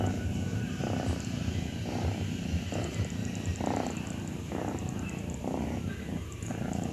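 A domestic cat purring steadily, the purr swelling and easing about once a second with its breathing.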